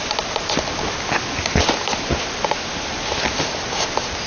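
Saluki puppies shifting against the camera, giving scattered soft clicks, taps and rustles, with one firmer knock a little under two seconds in.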